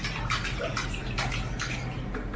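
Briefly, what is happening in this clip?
Water in a stainless-steel kitchen sink splashing and sloshing as a cat paws and scoops at it.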